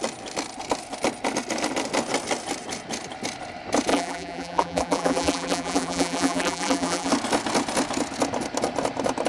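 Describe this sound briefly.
Summer bobsleigh sled running down a stainless-steel trough track, a rattling rumble full of clicks that grows louder as it picks up speed.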